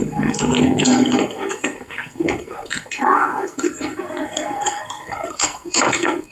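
Close-up eating sounds: wet mouth smacks and small clicks as fried fish and mussels are picked apart and eaten, with a few sharper clicks near the end as a metal spoon goes into a ceramic soup bowl.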